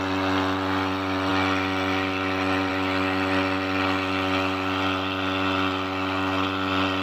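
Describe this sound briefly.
Small air-cooled outboard motor running at a steady, unchanging speed, driving the boat along.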